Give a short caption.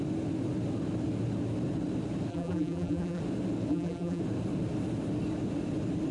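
Steady cabin noise of a Boeing 777-200 airliner in flight: an even, unbroken drone of engines and rushing air heard from inside the cabin, with a low hum that holds one pitch.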